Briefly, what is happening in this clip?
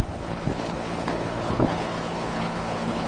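Amana heat pump outdoor unit running: a steady hum from the compressor and its four-blade condenser fan.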